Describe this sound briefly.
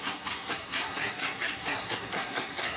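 Steam-hauled train rolling past at close range.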